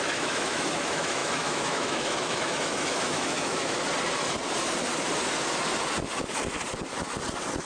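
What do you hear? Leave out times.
Norfolk & Western Class J 611, a 4-8-4 steam locomotive, running with its train.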